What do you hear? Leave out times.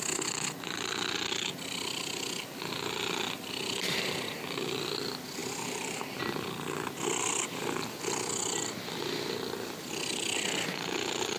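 Black-and-white domestic cat purring faintly and steadily.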